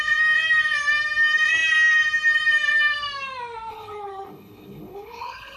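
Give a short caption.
A cat yowling.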